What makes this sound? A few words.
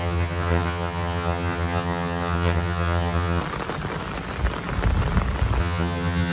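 rain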